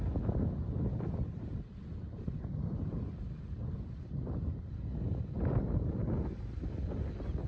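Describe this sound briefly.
Wind buffeting the microphone in uneven gusts.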